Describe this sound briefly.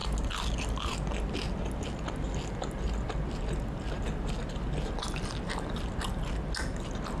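A person chewing grilled mochi close to the microphone: irregular clicking mouth sounds and small crunches of the toasted crust, over a steady low hum.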